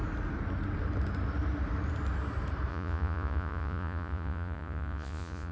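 Steady low rumble of motor traffic, swelling and easing slightly as vehicles pass.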